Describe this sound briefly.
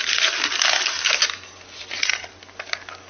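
Cardboard cartons and a plastic noodle packet being handled inside a cardboard shipping box.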